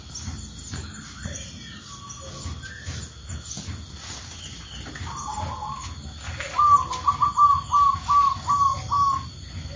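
Zebra doves (perkutut) cooing from the aviary cages: scattered soft coos, then past the middle a rapid series of about eight short, slightly falling coo notes. Small birds chirp faintly and high throughout.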